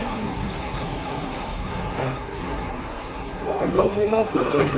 Le Tréport, France - Le Tréport funicular
Using the funicular located in the city called Le Tréport. We use here the top station. During this recording, people wait a few time, we embark in the funicular and after the travel, I record people waiting at the low station.
3 November 2017